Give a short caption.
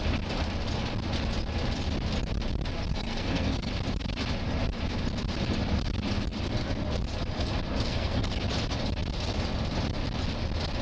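Steady, loud engine and road rumble inside a moving intercity coach bus at speed.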